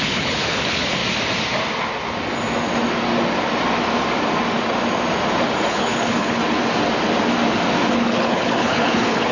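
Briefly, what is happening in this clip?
N700-series Shinkansen bullet train rolling along the platform: a steady rumble of wheels on rails.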